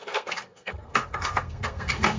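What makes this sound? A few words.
wrench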